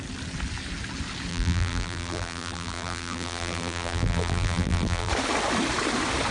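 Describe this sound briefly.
Bicycle wheels riding through floodwater across a road, tyres spraying and splashing in a steady hiss.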